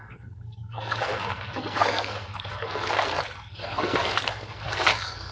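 Footsteps wading through a shallow, gravelly creek: a run of sloshing, splashing steps, about one and a half a second, starting about half a second in.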